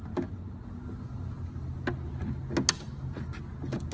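A few sharp plastic clicks and taps from the waterproof radio's faceplate and media compartment cover being handled, over a steady low hum.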